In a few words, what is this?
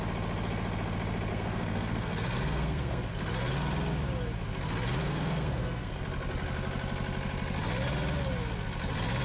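excavator engine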